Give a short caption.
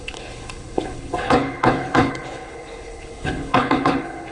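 Sharp, hollow knocks or taps, each with a brief ringing tone. They come in three groups.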